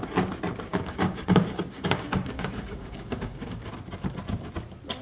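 Irregular scratching and rubbing on cardboard as a circle is traced around the rim of an upturned plastic bowl, with small knocks as the bowl is held and shifted.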